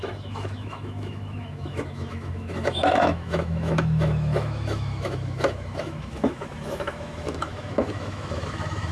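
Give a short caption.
Screwdriver driving and tightening the screw that holds an IC to its heat sink inside a metal cable TV node housing: small scrapes and clicks.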